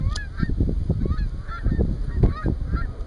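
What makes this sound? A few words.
goose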